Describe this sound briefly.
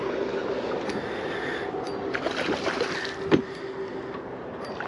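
Steady rush of river water around a drift boat.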